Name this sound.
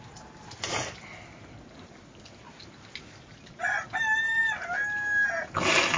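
rooster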